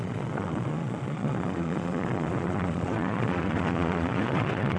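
A motorbike engine runs steadily while riding along a dirt road. About two and a half seconds in, a loud rush of wind noise on the microphone builds over it as the bike picks up speed.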